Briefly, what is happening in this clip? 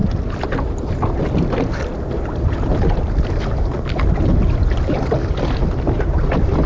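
Wind rumbling on the microphone over choppy sea, with water splashing and slapping close by at irregular moments.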